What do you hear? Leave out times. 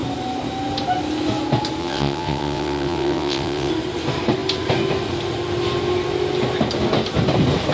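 Toyohashi Railway 1800 series electric train accelerating, heard from the gangway between cars.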